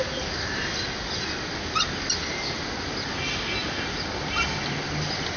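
Cockatiels chirping: two short, sharp chirps a little over one and a half seconds in, then a few faint, thin whistled notes, over a steady outdoor hiss.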